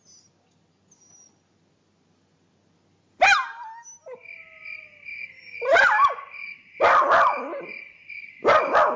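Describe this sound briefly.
Puppy barking and yelping.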